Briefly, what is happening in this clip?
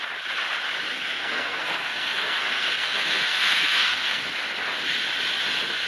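Small wind-driven waves washing and breaking along a beach, mixed with gusty wind on the microphone.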